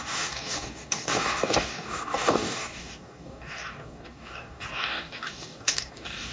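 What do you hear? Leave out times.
Thread being drawn through the fold of folded paper signatures during hand sewing, with faint rasps and the rustle and tap of paper being handled, coming at irregular intervals.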